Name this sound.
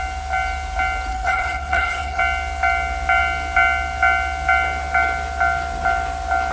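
level crossing bell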